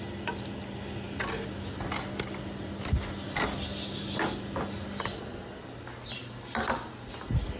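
Kitchen handling sounds: a scattering of sharp clinks and knocks of dishes and utensils, the loudest a close pair about six and a half seconds in, over a low steady hum.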